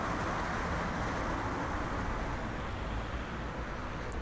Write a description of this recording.
Christmas evening but no mass in the village. SD-702/Me-64 NOS.